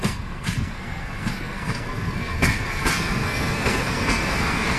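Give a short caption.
BDZ class 55 diesel locomotive running slowly past: the diesel engine rumbles while the wheels click over rail joints.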